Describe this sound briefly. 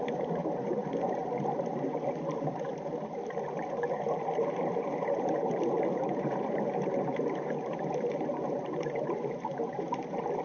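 Steady, muffled underwater hum with a constant tone, typical of a hookah diving air compressor running at the surface, heard through the water along with a churning, bubbling wash.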